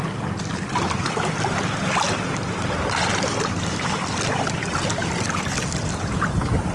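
Water slapping and splashing against the hull of a small boat at sea, with a steady low rumble of wind on the microphone.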